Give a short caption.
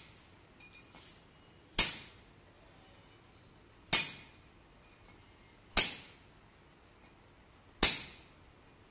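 Hand hammer striking a long steel rod set into a tractor transmission housing.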